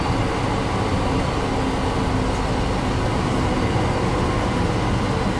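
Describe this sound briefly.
Class 333 electric multiple unit running between stations, heard from inside the car above the bogie and traction motors: a steady rumble of wheels on track with faint, steady traction-motor tones, part of it picked up through a contact microphone.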